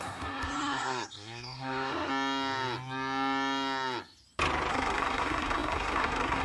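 A cow mooing in long, drawn-out calls for about four seconds. Then a tractor engine starts running steadily, beginning suddenly about four seconds in.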